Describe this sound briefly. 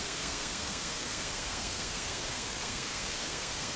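Steady, even hiss of static noise, brightest in the high end, with no other sound.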